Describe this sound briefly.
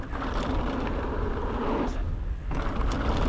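Wind buffeting a chest-mounted action camera's microphone while a mountain bike rolls fast down a dry dirt trail. Tyre noise on the dirt comes through with scattered clicks and rattles from the bike over bumps.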